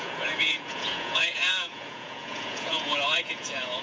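A man's voice speaking, over the steady noise of a car cabin while driving.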